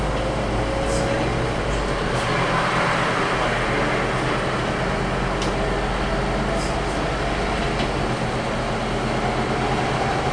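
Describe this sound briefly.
Scania UNVI Urbis 2.5 DD CNG double-decker bus running, heard inside on the upper deck: a steady low hum with a faint whine that rises slowly in pitch as the bus picks up speed.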